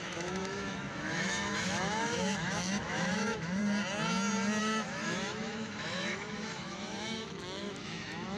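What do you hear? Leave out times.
Youth ATV race engines on a dirt motocross track, revving up and down through the gears.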